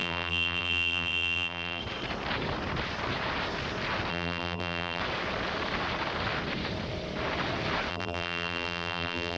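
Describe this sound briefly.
Heavy wind buffeting on the action camera's microphone at riding speed, over the KTM Duke 390's single-cylinder engine running.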